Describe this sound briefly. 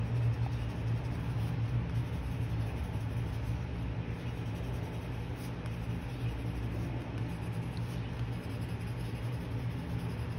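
Coloured pencil scratching on paper over a steady low hum.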